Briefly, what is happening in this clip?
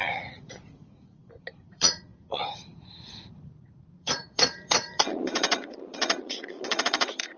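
Steel hammer blows on a bearing race driver, seating a freezer-chilled bearing race into an oven-heated wheel hub. A few light taps come first.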